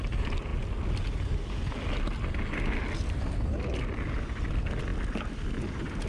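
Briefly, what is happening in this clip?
Wind rushing over the camera microphone of a mountain bike ridden fast down a dirt trail, a loud low rumble, with tyre noise and a few sharp knocks as the bike goes over bumps.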